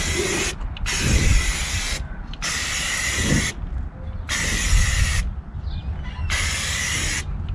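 Aerosol spray can of gloss black enamel hissing in about six spurts of roughly a second each, with short breaks between them as the trigger is pressed and released.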